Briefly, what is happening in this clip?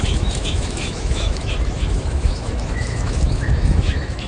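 Outdoor ambience: a steady low rumble like wind on the microphone, with a scatter of faint, short, high chirps.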